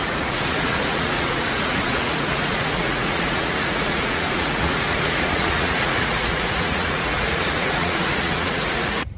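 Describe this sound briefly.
Heavy rain falling steadily on open ground.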